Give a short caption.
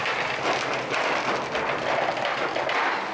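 Stainless steel sheets being handled: irregular clatters, scrapes and crinkling plastic film as the sheets are unwrapped, rolled and set down, over a steady machine hum.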